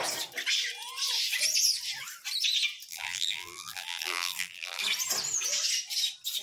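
A crowded troop of rhesus macaques calling over food: many short, high-pitched squeals and chatters overlapping one after another without a break.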